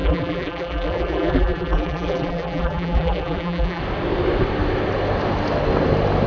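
Wind rushing over a chest-mounted action camera's microphone, mixed with tyre and road noise, as a Zero 9 electric scooter rides along a paved street. The rush gets louder and deeper over the last few seconds.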